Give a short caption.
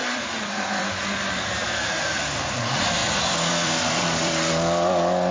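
Rally car engine at high revs.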